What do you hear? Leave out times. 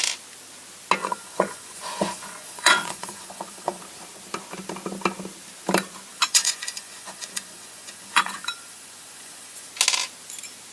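Small screws being undone with a screwdriver and put down, and the thin metal reflector of an LED floodlight being worked loose and lifted out of its housing: irregular clicks, taps and light metallic clinks.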